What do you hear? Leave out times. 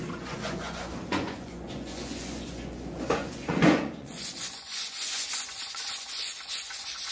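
A pressure cooker on a gas burner hissing steam from its valve.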